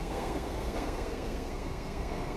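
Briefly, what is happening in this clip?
New York City subway train rolling slowly through the station, with steady wheel-on-rail rumble.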